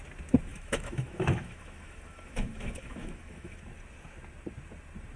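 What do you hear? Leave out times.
Truck cab interior on the move: a steady low rumble of engine and road, with irregular knocks and rattles from the cab.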